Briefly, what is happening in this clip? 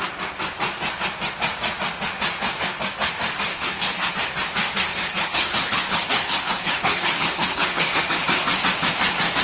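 Two Victorian Railways steam locomotives, R class R711 and K class K183, double-heading, with a fast, even exhaust chuffing that grows louder as they approach.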